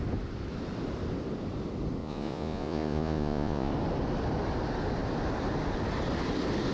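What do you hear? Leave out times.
Ocean surf breaking and washing up a sandy beach, with wind buffeting the microphone.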